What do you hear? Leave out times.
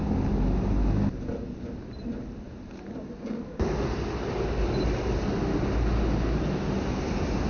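Steady rushing noise of wind buffeting the microphone over traffic on a rain-wet street, with a low rumble.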